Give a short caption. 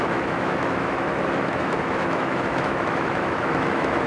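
Kolb ultralight aircraft's pusher engine running at a steady cruise drone, mixed with a strong rush of wind over the wing-mounted camera.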